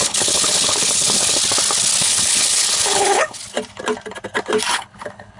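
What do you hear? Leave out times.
Hand sanding of a wooden tabletop with a sanding block.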